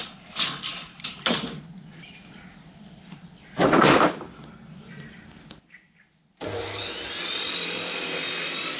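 Wooden deck boards knocking as they are handled, then a short loud burst about three and a half seconds in as a board is cut on an electric cut-off saw. Near the end a handheld power saw spins up and runs steadily, cutting along a pine board.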